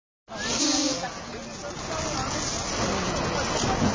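Onlookers' voices, not made out as words, over a continuous rushing noise at a bus fire. The sound starts suddenly about half a second in.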